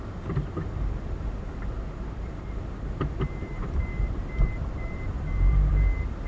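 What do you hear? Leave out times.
Yamaha DragStar's V-twin engine running at low speed, a steady low rumble.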